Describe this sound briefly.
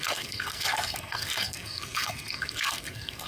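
Hands scooping and slapping through mud and shallow water, a run of short wet splashes and squelches that comes in bursts. A high, rapidly pulsing bird-like trill repeats in the background.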